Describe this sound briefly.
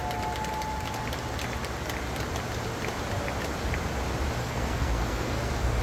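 Steady rush of water from a FlowRider double sheet-wave surf machine, its pumped sheet of water pouring up the wave surface, with a low rumble underneath.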